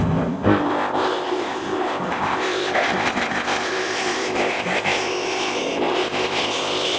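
C5 Chevrolet Corvette's V8 free-revving repeatedly through a loud exhaust, about once a second, each blip climbing sharply and falling back to idle.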